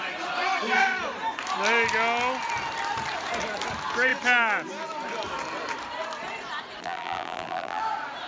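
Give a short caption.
Basketball game sounds in a school gym: the ball bouncing on the hardwood court in short sharp thuds, mixed with spectators' voices and shouts echoing around the hall.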